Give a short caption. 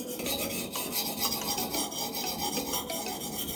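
Knife blade being ground by hand on a coarse #320-grit whetstone.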